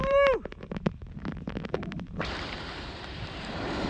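A brief pitched cry that rises and falls, then scattered sharp ticks of rain striking the microphone, until about two and a half seconds in a gust of wind hits the microphone with a steady rushing noise.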